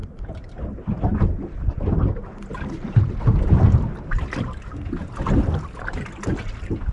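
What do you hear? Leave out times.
Wind buffeting the microphone in uneven gusts, with choppy water splashing and slapping against the hull of a small boat.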